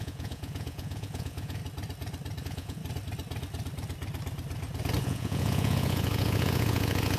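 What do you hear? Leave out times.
Harley-Davidson Sportster 72's 1200 cc air-cooled V-twin idling at a stop.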